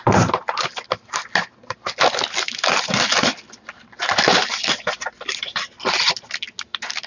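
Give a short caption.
A cardboard trading-card box cut open with scissors and its wrapping torn and crinkled, with clicks and scrapes as the cards are handled. The noise comes in irregular crackly bursts.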